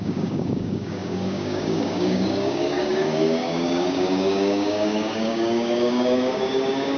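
Class 315 electric multiple unit pulling away and accelerating. Its thyristor-controlled traction motors give a whine of several tones that climb steadily in pitch. A single knock comes just before the whine starts.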